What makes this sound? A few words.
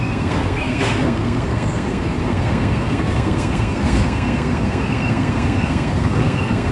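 reversing alarm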